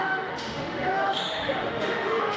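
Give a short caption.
Gym basketball game: the ball bouncing on the hardwood and voices echoing through the hall.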